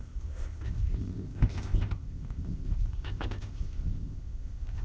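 Wind rumbling on the microphone aboard a Sun Odyssey 33.1 sailing yacht under way in a choppy sea. A couple of brief hissing rushes of water against the hull come about two and three and a half seconds in.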